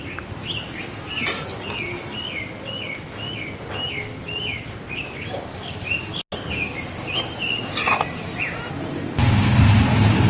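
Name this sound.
bird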